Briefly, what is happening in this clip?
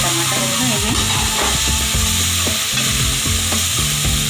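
Tomatoes sizzling in hot oil in a metal kadai, with a steady frying hiss, while a metal spatula stirs and scrapes them against the pan every so often. The tomatoes have cooked down soft.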